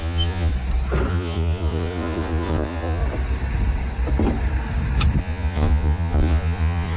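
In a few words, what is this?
convertible roof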